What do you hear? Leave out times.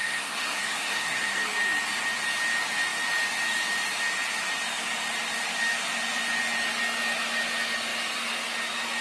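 Corded electric leaf blower running steadily, a rush of air with a high whine, used to blow-dry a dog's coat.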